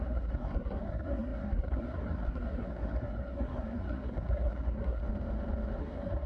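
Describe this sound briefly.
The outboard motor of a new 2022 Mako Pro Skiff running at a steady cruising speed with the boat underway.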